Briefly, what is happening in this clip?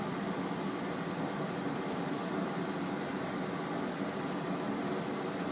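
Steady drone of a forge's electric air blower.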